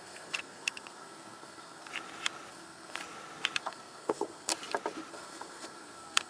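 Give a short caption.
Plastic pieces of a MoYu Weilong 3 (AoLong) speedcube clicking and tapping as corner and edge pieces are handled and fitted into the partly assembled cube: scattered small sharp clicks, a few louder, over a faint steady hum.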